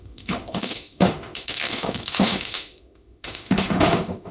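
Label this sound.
wire insulation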